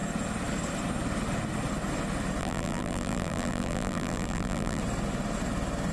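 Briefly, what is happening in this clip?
Airbus H130 (EC130) turbine helicopter running on the ground with its rotor turning, a steady loud rotor and engine noise with a thin high turbine whine on top.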